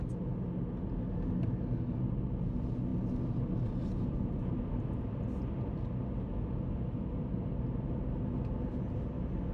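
Car engine and road noise heard from inside the cabin while driving along at a steady pace, a continuous low rumble.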